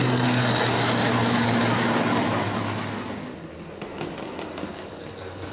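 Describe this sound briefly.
O scale model trams running on a layout: their electric motors and gears humming while the wheels rattle over the rails, loudest as a tram runs close.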